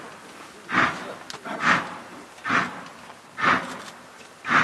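Austerity 0-6-0ST saddle tank steam locomotive working hard up a gradient, its exhaust barking in slow, regular beats about one a second, each beat echoing briefly.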